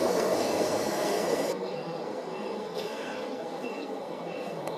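Gravel pouring out of a tipped model tipper trailer. After a cut about two seconds in, a model truck's reversing beeper sounds in short, evenly spaced high beeps.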